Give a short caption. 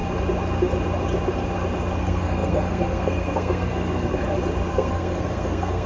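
Aquarium water trickling steadily over a continuous low hum, with occasional faint ticks.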